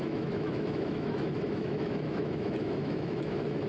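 Steady cabin noise of an Airbus A220-300 in flight, heard inside the cabin beside the wing: a low, even rumble of its Pratt & Whitney PW1500G geared turbofans and the airflow over the fuselage.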